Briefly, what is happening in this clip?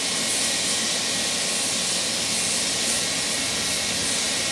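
Boeing 777-300ER's GE90-115B turbofan running steadily at ground idle, newly stabilised after a start with an external air starter because the APU is inoperative. It makes a steady rush of jet noise with several steady whining tones in it.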